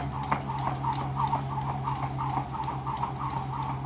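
Jump rope turning and slapping the ground in a steady rhythm, about three and a half strokes a second, over a constant low hum.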